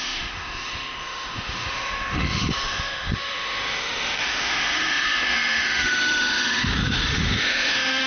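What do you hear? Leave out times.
A 600-size nitro radio-control helicopter flying aerobatics.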